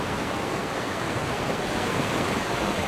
復興村, Nangan Township - On the coast
On the coast, Sound of the waves
Zoom H6 +Rode NT4